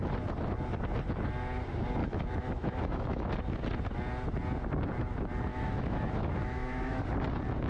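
Small two-stroke moped engine revving hard, its pitch rising and falling several times as the throttle is worked, with heavy wind buffeting the microphone.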